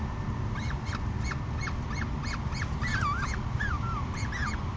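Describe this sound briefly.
Peregrine falcons calling at the nest during a feeding.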